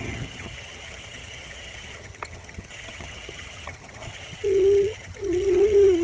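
A girl humming with closed lips: a short note about four and a half seconds in, then a longer, slightly wavering note held for nearly two seconds.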